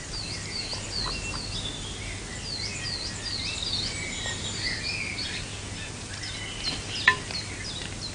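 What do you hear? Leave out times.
Small songbirds singing.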